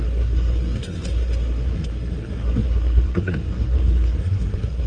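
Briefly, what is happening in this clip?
A few small clicks and clinks of tools and parts being handled.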